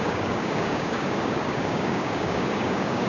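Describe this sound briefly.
River water rushing steadily through whitewater rapids over rocks in a narrow gorge.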